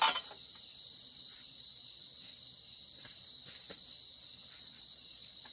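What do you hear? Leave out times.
Insects trilling in one steady, unbroken high-pitched tone, with a few sharp knocks or clicks over it.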